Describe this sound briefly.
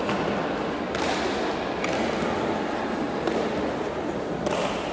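Hard leather pelota ball struck with the bare hand in a main nue rally, smacking off the front wall and bouncing on the court floor.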